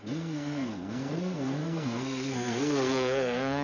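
Dirt bike engine running close by, its pitch dipping and rising again and again as the throttle is worked, then holding steadier and louder about two to three seconds in.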